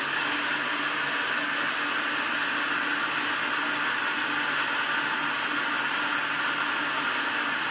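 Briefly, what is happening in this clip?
Electric countertop blender running steadily at speed, blending carrot pulp in its jar.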